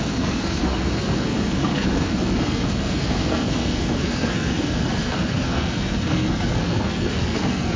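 A train running on jointed track: a steady rumble with an occasional click of wheels over the rail joints.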